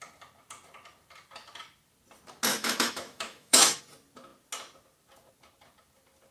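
Light clicks and metallic taps of tools and bolts being fitted by hand. The clicks come faint and irregular, with a louder cluster about two and a half seconds in and one sharper click about a second later.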